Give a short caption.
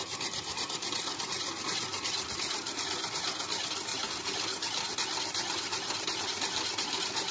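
Chaff cutter driven by an electric motor through a belt and flywheel, chopping dry fodder stalks.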